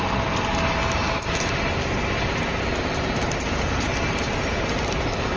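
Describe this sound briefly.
Wild turkeys pecking birdseed off asphalt: scattered quick, sharp taps over a steady rushing noise.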